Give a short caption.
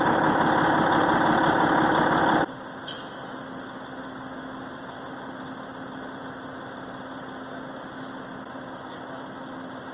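Fire engine idling with a steady engine hum.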